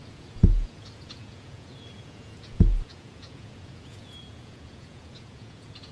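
Outdoor ambience with small birds chirping now and then, short high calls. Two dull low thumps, about two seconds apart in the first half, are the loudest sounds.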